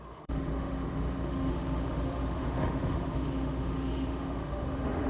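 Claas combine harvester's engine running steadily, starting abruptly about half a second in, with two short high beeps about three and four seconds in.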